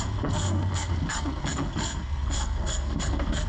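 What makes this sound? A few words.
clicking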